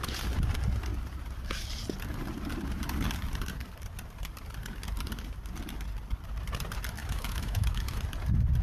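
A flock of Uzbek playing pigeons fluttering down to feed, with wings flapping and low cooing, over many small sharp ticks. A low rumble near the end.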